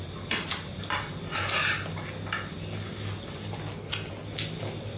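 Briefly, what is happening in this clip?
A spoon clinking and scraping against a frying pan, with soft chewing of fried rice between scoops, as a string of separate small clicks. A faint steady low hum runs underneath.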